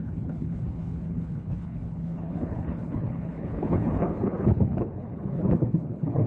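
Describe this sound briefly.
Rolling thunder from an approaching storm: a low rumble that starts sharply.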